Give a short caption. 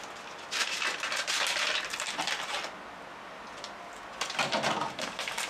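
Cup-noodle packaging handled by hand.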